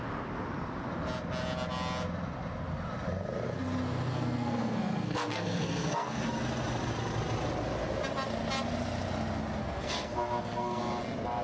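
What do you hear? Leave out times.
Heavy lorries driving past in convoy, diesel engines running, with multi-note air horns sounded repeatedly.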